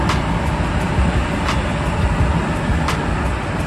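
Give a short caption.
Steady rumble of rushing air and airframe inside a glider's cockpit as it comes in to land with its air brakes out.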